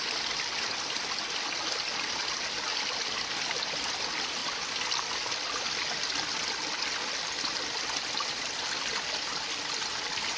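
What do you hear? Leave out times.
Mountain creek flowing: a steady rush of water over stones.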